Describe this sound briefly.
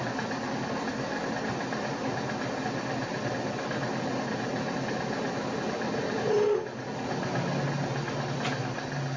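Milling machine spindle running steadily while a centre drill cuts a starting hole in a small block held in the vise.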